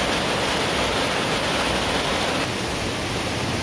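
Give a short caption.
Waterfall rushing steadily, an even wash of falling water with no other sound standing out.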